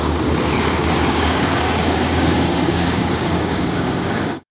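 Tractor-trailer truck hauling a shipping container on the road, a steady engine and tyre noise with a low hum underneath; it cuts off suddenly near the end.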